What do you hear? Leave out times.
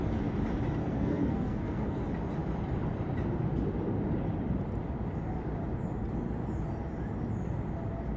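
R142A subway train accelerating away on elevated track: wheels clacking rapidly over rail joints.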